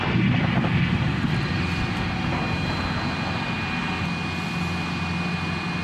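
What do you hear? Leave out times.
M109 Paladin 155 mm self-propelled howitzer firing.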